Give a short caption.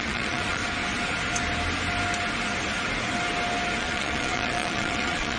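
Automatic tunnel car wash equipment running, heard from inside the car: a steady rush of noise with a constant mid-pitched hum through it.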